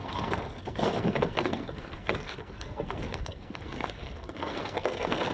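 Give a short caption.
Irregular knocks and rustling as a mooring rope and the half-deflated inflatable dinghy's rubber tube are handled from a wooden dock.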